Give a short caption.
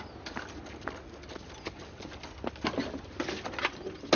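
Hard-soled dress shoes stepping on a brick path: a run of sharp, uneven footsteps.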